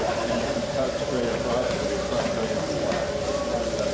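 Background chatter of people talking, with a steady mid-pitched hum running underneath.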